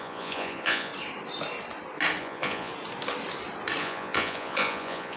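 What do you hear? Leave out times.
Wire whisk stirring a thick omelette batter full of diced potato and tomato in a plastic bowl.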